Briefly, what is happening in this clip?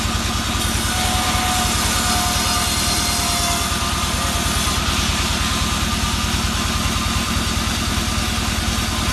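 Band saw resawing albasia boards into battens.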